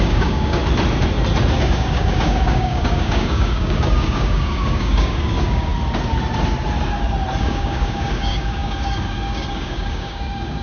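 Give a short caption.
R160B subway train pulling into the station: a loud rumble of steel wheels on rail with clicks over the rail joints. The motors' whine falls in pitch as the train brakes and slows.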